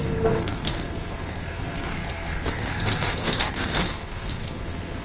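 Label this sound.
knife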